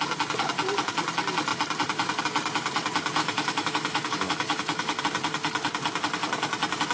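Model Corliss-type steam engine with rotary valves running steadily, making rapid, even beats at roughly ten a second.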